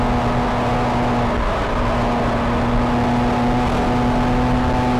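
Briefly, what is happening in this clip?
The BMW 335i's N54 twin-turbo straight-six runs hard at a steady high speed under heavy wind and road noise, heard from inside the cabin. Its note holds steady.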